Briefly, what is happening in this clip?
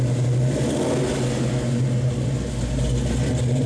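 Small-block 350 ZZ4 V8 running through headers and a dual exhaust, idling steadily.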